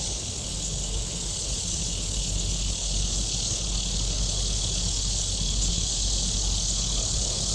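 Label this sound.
cicada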